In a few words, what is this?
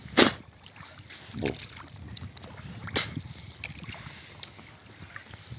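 rowboat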